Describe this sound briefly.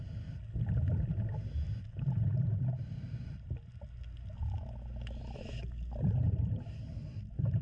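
A scuba diver breathing through a regulator underwater.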